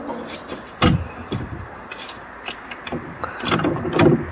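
Ratchet mechanism on a boat trailer's bow strap being worked by hand to release the boat for launching: a sharp metallic click at the start and another about half a second in, then a run of clicks and clunks near the end.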